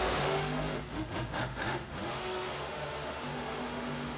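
Son-uva Digger monster truck's supercharged V8 engine revving hard as the truck turns on the dirt. Its pitch swings up and down, then holds steadier toward the end.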